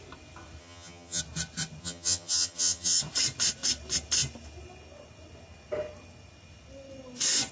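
Short hissing spurts of pressurised gas and flushing liquid blowing out of a refrigerator plate evaporator's outlet tube into a plastic bottle: a quick run of about four a second for three seconds, then after a pause a louder blast near the end.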